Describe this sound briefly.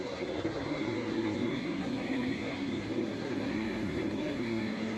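Animal feed mixer machine running steadily under load, its drive and mixing paddles making a loud continuous machine hum with several held tones.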